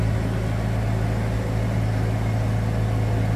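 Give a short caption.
Forklift engine running steadily under load while carrying a heavy machine.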